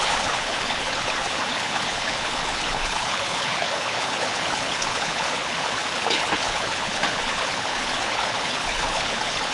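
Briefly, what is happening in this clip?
Small forest stream running over rocks, a steady rush of water.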